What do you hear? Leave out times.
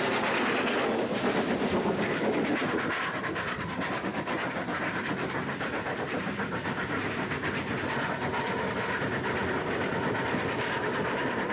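Former NSW Government Railways 4-6-0 steam locomotive hauling a passenger train past at close range.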